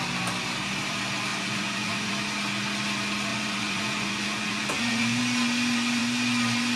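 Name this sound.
blender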